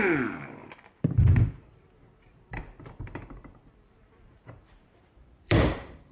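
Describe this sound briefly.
Air impact wrench firing two short bursts on a ball-joint nut of a Saab 900 front steering knuckle.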